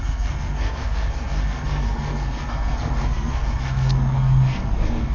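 A fingertip rubbing chrome powder into a cured, tack-free gel top coat on a nail tip, with quick, steady back-and-forth strokes: the burnishing that gives the chrome its mirror finish.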